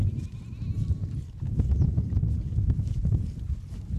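A domestic goat bleats once near the start, a short wavering call, over a steady low rumble of wind on the microphone.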